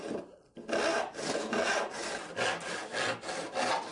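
Freshly sharpened and set crosscut handsaw cutting through a wooden board with quick, even push-and-pull strokes, about two to three a second. After a brief start and pause it settles into the rhythm about a second in. The fresh teeth cut easily, "like butter".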